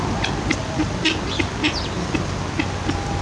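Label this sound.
guineafowl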